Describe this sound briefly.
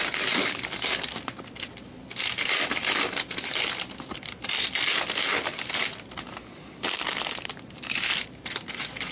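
Foil trading-card pack wrappers from 2023 Elite football hobby packs being torn open and crinkled.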